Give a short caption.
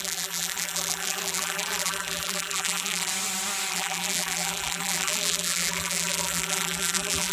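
DJI Inspire quadcopter in flight, its four propellers making a steady, buzzing hum with a slight waver in pitch.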